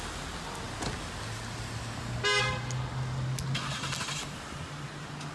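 A car engine hums low and steady, setting in about one and a half seconds in, with one short car-horn toot about two and a half seconds in and a few faint clicks.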